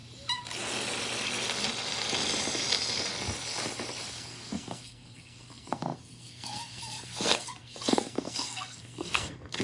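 Air hissing out of a blown-up rubber balloon as it is pressed flat, for about four seconds. After that, a few short clicks and squeaks of rubber as the emptied balloon is handled and stretched.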